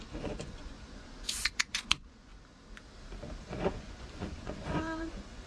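Aluminium beer can being opened: a short hiss and a few sharp clicks close together about one and a half seconds in. Brief murmurs of a voice follow later.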